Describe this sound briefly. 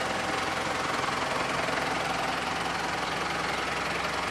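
Valtra N141 tractor's 4.9-litre SISU six-cylinder diesel idling steadily.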